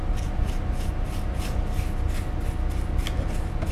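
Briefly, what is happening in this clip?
Paintbrush stroking and dabbing paint onto a sculpted model tree close to the microphone.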